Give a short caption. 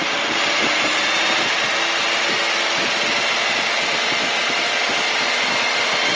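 Car engine running steadily at a raised speed of about 2000 RPM, with the headlights and rear defroster on to load the alternator fully for an AC ripple test of its rectifier bridge.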